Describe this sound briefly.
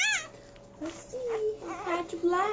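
Newborn Old English Sheepdog puppy crying: several short, high, rising-and-falling squeals.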